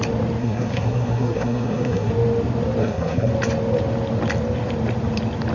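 A person chewing a soft chocolate brownie bar close to the microphone: faint, irregular little clicks of the mouth over a steady low background hum.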